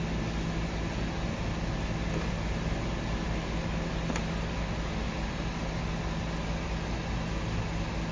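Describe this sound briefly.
A steady low mechanical hum with a constant pitch that does not change.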